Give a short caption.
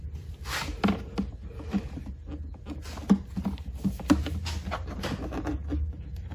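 Handling noise: light rustling and a scattering of short clicks and knocks as hands work a rubber fuel hose onto a brass barbed fitting inside a plastic generator housing. A steady low hum runs underneath.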